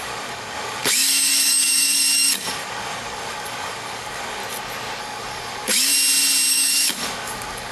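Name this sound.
cordless drill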